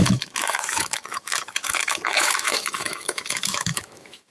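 Foil Pokémon booster pack wrappers crinkling and clicking as they are handled, a dense run of small rustles that stops about four seconds in as the pack is set down.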